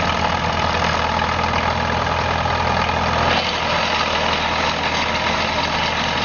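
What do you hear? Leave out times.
Diesel engine of an old crawler dozer running steadily as the machine creeps along, its note shifting a few times as engine speed changes.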